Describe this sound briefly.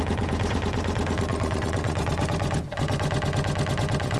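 Wooden interior door rattling rapidly and evenly in its frame, shaken by a 9 Hz subsonic tone from eight Dayton Audio Ultimax 18-inch sealed subwoofers.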